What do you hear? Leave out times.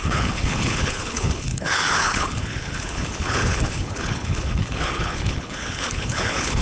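Mountain bike riding down a dirt jump line: tyres rolling over the dirt, with wind rumbling on the camera's microphone.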